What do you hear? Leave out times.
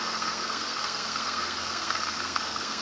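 Ultralight aircraft's engine and propeller running steadily in cruise, heard from inside the cockpit.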